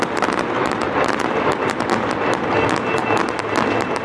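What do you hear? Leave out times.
Aerial fireworks display: a continuous, rapid barrage of bangs and crackling from many bursting shells at once.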